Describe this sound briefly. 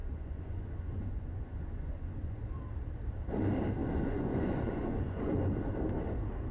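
Running noise of a JR West 223-series electric train heard inside its front cab car (KuHa 222, a car without motors): a steady rumble of wheels on rail with scattered short knocks.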